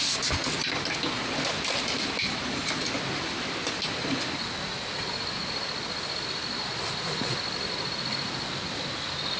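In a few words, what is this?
footsteps and insects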